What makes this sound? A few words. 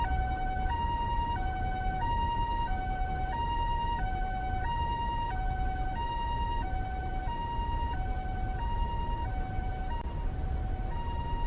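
ambulance siren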